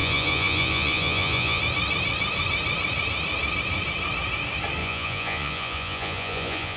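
Siemens Desiro Class 450 electric multiple unit pulling away, its traction equipment giving a high whine in several steady tones over a low rumble from the wheels on the rails. The sound fades slowly as the train draws off.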